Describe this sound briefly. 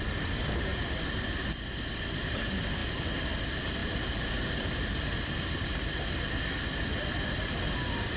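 Steady machine noise: a low rumble under a constant high whine that does not change.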